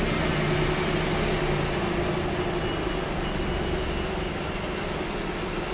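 DAF XF 480 lorry's PACCAR MX-13 straight-six diesel running steadily as the truck is driven slowly, a low hum that eases slightly about two seconds in.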